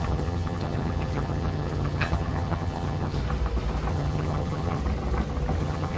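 A large aluminium pot of thick curry bubbling at a boil on a gas stove: steady popping and crackling of bursting bubbles over a low rumble, with one light click about two seconds in.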